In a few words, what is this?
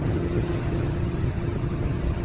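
ship engine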